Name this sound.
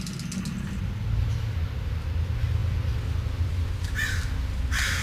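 outdoor ambience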